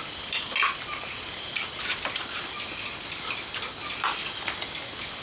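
A steady, high-pitched chorus of night insects such as crickets, with a few sharp clinks of spoons on plates, the clearest just under a second in and about four seconds in.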